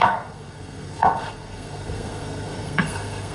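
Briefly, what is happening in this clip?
Chef's knife slicing shiitake mushrooms on a wooden cutting board.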